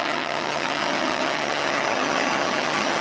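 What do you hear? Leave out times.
Twin-engine jet airliners on final approach.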